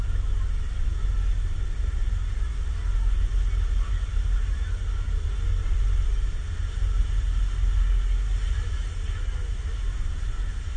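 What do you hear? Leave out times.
Steady low rumble of wind buffeting the camera microphone on an open, moving chairlift, with faint distant voices mixed in.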